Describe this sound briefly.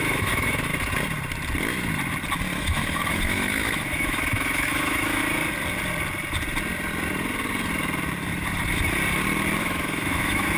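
Yamaha dirt bike engine running and revving up and down while ridden over rough ground, its pitch rising and falling repeatedly, with frequent low thumps from the bumps.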